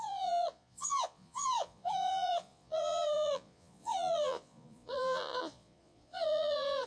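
Small curly-coated dog whining in a run of about eight high-pitched, drawn-out cries, each falling in pitch at the end, with short pauses between them.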